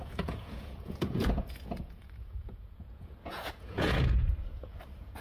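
Rustling and scattered light knocks from someone moving around and handling the camera inside a stripped car interior, with one much louder rushing scrape about four seconds in.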